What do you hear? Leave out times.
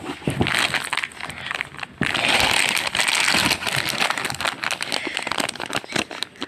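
Foil Pokémon card booster-pack wrappers crinkling as they are handled and torn open, alongside cards being handled. The crinkling is near-continuous with many small crackles and a few brief pauses.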